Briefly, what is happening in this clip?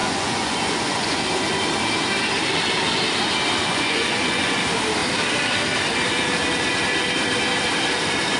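Mountain stream rushing over boulders in small cascades: a steady noise of running water. Faint voices come and go beneath it.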